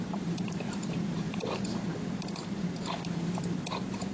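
Computer mouse buttons clicking in a quick, irregular series of small clicks, some in pairs, over a faint steady hum.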